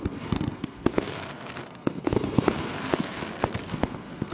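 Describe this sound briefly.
Consumer aerial fireworks firing in quick succession: rapid pops of shells launching from their ground tubes and bursting overhead, over a constant crackle.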